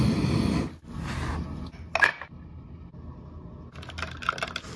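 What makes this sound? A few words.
blowtorch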